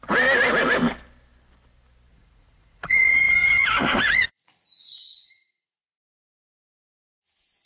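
An animal calling twice, each call about a second long with a wavering pitch; the second ends abruptly. Two short, faint, high-pitched chirps follow.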